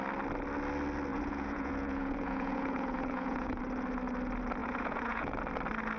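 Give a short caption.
Honda VFR800FI's 90-degree V4 engine under way. Its note rises and falls as the bike accelerates and eases off through a series of bends, over a steady rush of wind and road noise.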